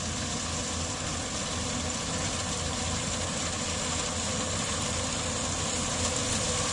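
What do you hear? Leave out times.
Yanmar AW70GV combine harvester's diesel engine running with a steady low throb.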